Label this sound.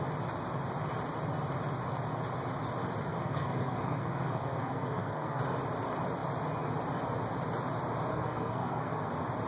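bird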